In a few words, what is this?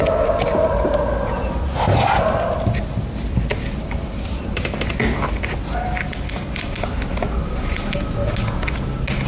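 electric screwdriver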